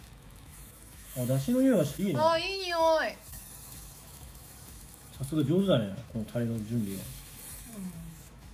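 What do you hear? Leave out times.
Batter sizzling with a steady hiss as it is ladled into the hollows of a hot takoyaki plate, under spells of two people talking.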